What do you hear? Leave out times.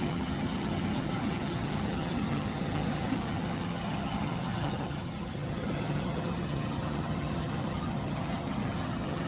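Kubota DC-105X combine harvester running steadily.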